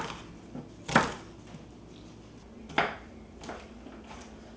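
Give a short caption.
Kitchen knife cutting carrots on a wooden cutting board.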